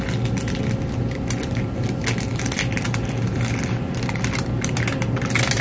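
Paper inner wrapper of a sterile glove pack being unfolded and handled on a tabletop: crisp paper rustling and crinkling in irregular small clicks.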